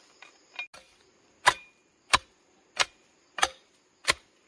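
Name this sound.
hoe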